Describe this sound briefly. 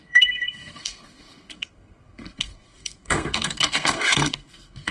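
Desk handling sounds as a steel ruler is picked up and laid on a styrene board.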